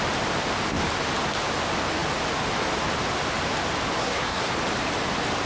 Thunderstorm
Zoom H2n Spatial audio
Nantou County, Puli Township, 桃米巷33-1號